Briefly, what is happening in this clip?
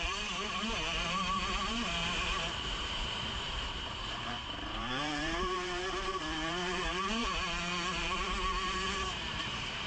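Motocross dirt bike engine heard from on the bike, revving up and dropping back again and again as the rider accelerates, shifts and rolls off for the corners, with a couple of brief throttle-off lulls.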